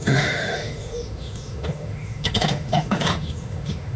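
Small birds chirping with short falling calls, over rustling and a cluster of sharp clicks and crackles, a little past halfway, from dry bark and wire being handled while a small orchid is tied onto a wooden mount.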